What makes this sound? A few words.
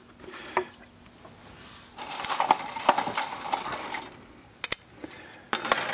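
wooden sticks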